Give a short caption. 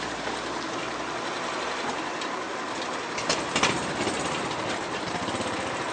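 Motor scooter running at riding speed, a steady engine and road noise.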